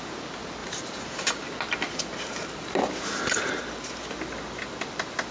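Light scattered clicks and taps of paint bottles and brush being handled while acrylic paints are mixed on a palette, with one sharper click about three seconds in and a brief soft rustle just after.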